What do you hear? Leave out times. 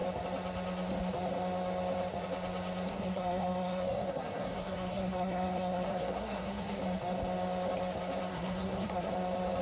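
Small desktop diode laser engraver running as it engraves a wooden keyring: a steady hum and whir from its fan and stepper motors.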